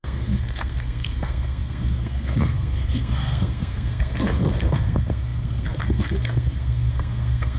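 French bulldog sniffing and snuffling with its nose right at the microphone: a string of irregular short sniffs and snorts over a steady low hum.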